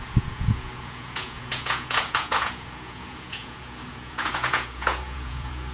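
Zipper on a child's winter suit being worked in short rasping pulls, with the suit's fabric rustling: two runs of quick strokes, the first about one and a half seconds in, the second around four and a half seconds in. A few dull low thumps in the first second.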